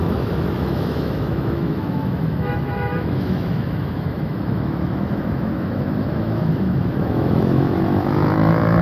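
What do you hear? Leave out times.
Steady road traffic on a flyover.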